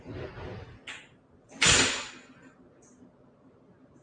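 Off-camera knocks and rustling: a soft rustle in the first second, a sharp click just after a second in, then a louder sudden knock about two seconds in that fades within half a second.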